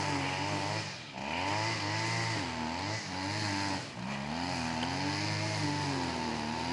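Petrol string trimmer running under load as it cuts long grass, its engine pitch wavering up and down, with brief dips in revs about one and four seconds in.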